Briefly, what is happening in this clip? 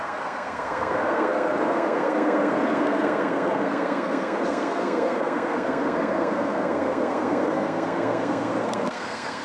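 ATR twin-turboprop airliner running on the runway.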